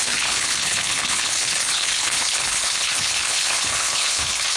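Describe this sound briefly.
Two raw bone-in pork chops searing on their first side in hot oil in a frying pan: a steady sizzling hiss, peppered with many small crackles and pops.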